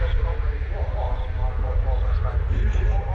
Lillingstone Dayrell with Luffield Abbey, UK - british motorcycle grand prix 2013 ...
moto2 fp2 2013 ...